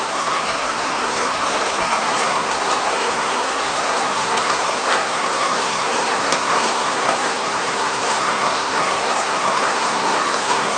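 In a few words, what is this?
rain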